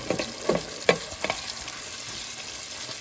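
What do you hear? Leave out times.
Sweet potato leaves (matembele) frying with palm oil in a stainless steel pot, a steady sizzle.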